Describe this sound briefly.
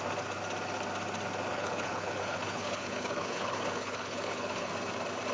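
Milling machine running steadily with an end mill turning in its spindle: an even, constant mechanical whirr with no breaks or changes in speed.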